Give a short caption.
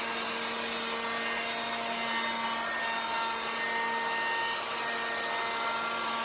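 Handheld electric router with a radius (round-over) bit running at steady speed, rounding the edge of wooden stair treads.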